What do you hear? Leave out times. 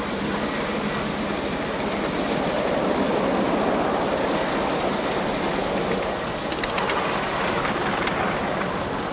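Miniature ride-on railway train running steadily along its track, heard from one of the open passenger cars it is pulling.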